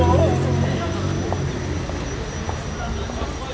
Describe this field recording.
Pedestrians on Rue du Roi de Sicile. Binaural recording.